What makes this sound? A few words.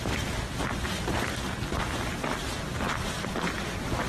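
footsteps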